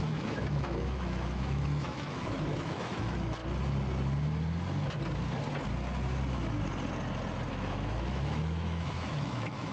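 Mercedes-Benz Unimog's diesel engine pulling through deep mud, heard from inside the cab, its revs rising and falling, over a constant rushing noise.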